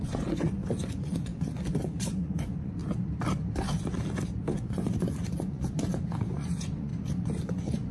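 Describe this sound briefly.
Flour and cornstarch being stirred in a disposable aluminum foil pan: scattered scrapes, crinkles and taps against the foil, over a steady low hum.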